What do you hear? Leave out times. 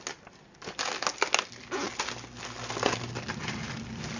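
Clear plastic shrink wrap being peeled off a metal case and crinkled in the hands.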